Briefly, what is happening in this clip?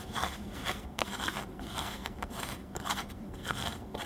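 A fine-mesh metal sieve being tapped to sift cake flour and almond powder into a glass bowl.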